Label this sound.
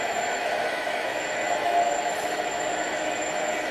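model excavator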